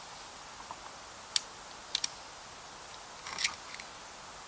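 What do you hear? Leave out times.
Distant irregular knocks and thuds of bags of leaves being handled and dropped off the back of a pickup truck, a dozen or so scattered sharp hits over a faint steady outdoor hiss.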